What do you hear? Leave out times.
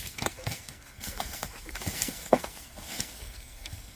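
Irregular rustling and crackling.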